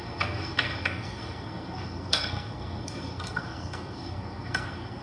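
Scattered light metallic clicks and ticks as a hex key is worked into the stroke adjuster of an HHS DDL cold glue head to unlock its set screw, over a steady low hum.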